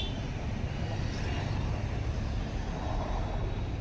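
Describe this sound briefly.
Steady street traffic noise, a low rumble with no clear single vehicle.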